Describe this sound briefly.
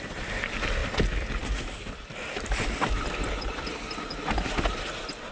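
Mountain bike running down a rough dirt trail: tyres rolling over roots and rocks with a low rumble, and frequent clatters and rattles from the bike throughout.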